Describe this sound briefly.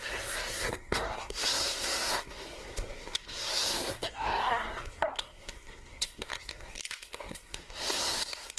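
Close-miked eating of river lobster and spicy noodles: biting, chewing and crunching.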